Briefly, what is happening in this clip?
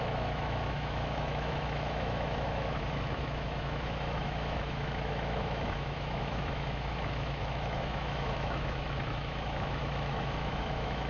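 Motorcycle engine running at a steady cruising speed, with wind rushing over the microphone of a bike in motion.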